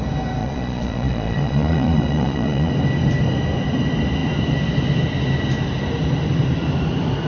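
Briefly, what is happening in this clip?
Bombardier Toronto Rocket subway train pulling out of the station.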